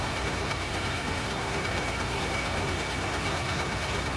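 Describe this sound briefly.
Grain auger running and loaded, grain pouring in from the bin.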